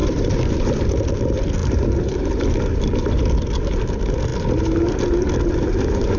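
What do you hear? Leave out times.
Langfeite L8S electric scooter ridden fast over rough off-road ground: a steady low rumble of the ride and wind, with a motor whine that rises and falls with speed.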